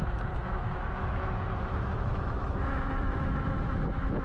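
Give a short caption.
Motorcycle engine running at road speed, with heavy wind noise on the microphone. The engine note holds steady and steps to a new pitch a few times as the speed changes.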